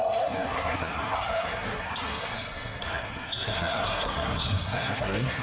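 A basketball bouncing on a hardwood gym floor, with a few short, high squeaks scattered through and the general noise of a game echoing in a large gym.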